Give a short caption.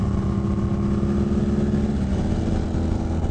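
Air-cooled L-twin of a 2006 Ducati Monster 620 pulling away and accelerating through the gears, heard from on the bike.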